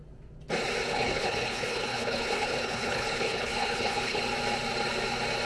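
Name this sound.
coffee grinder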